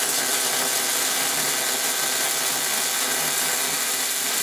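MIG welder laying a continuous weld bead on the steel tab-and-slot joints of a welding-table leg: the arc running steadily, without a break.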